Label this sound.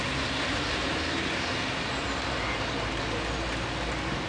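ambient noise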